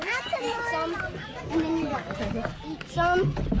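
Indistinct talking and calling by a child and adults, with a low rumble near the end.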